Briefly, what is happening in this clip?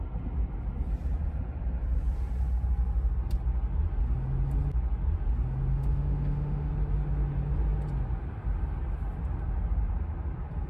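Car engine and road rumble heard from inside a moving car.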